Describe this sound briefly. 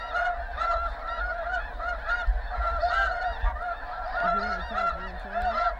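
A large flock of snow geese calling continuously, a dense chorus of many overlapping short honks.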